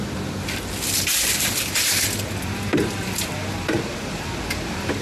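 A person stepping up onto a small plastic step stool over dry leaves: two short rustling scuffs, then two sharp clicks about a second apart.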